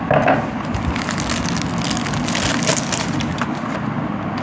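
Clear plastic bag crinkling and rustling as grey plastic model-kit sprues are handled and lifted out of the box, with sharper crackles about a third of a second in and again around three seconds in.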